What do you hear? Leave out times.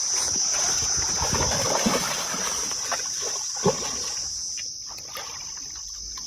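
Water splashing and sloshing as a hooked fish thrashes at the surface and a man wades through the water.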